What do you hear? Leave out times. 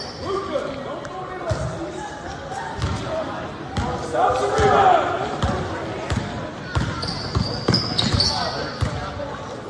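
Basketball bouncing on a hardwood gym floor during play, with indistinct voices calling out, all echoing in a large gymnasium.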